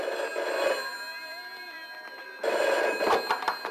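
A telephone ringing twice, with a second-long ring at the start and another near the end.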